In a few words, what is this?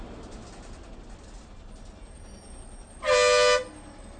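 vehicle horn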